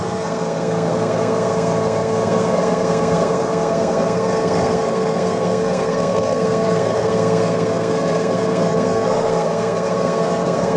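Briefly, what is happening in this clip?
Water-wheel-driven generator and gearbox running steadily under load, a steady hum with several held tones.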